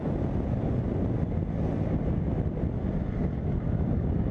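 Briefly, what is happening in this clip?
Honda CRF250 dirt bike engine revving up and down as it is ridden across rough grass, its pitch repeatedly rising and falling with the throttle and gear changes.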